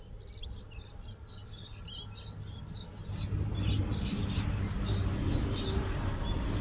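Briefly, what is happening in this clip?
Small birds chirping over and over outdoors.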